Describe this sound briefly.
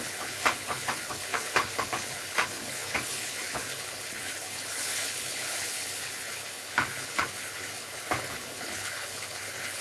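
Minced beef, peppers and tomatoes sizzling in a frying pan, stirred with a wooden spatula.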